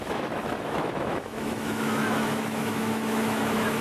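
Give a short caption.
Motorboat under way.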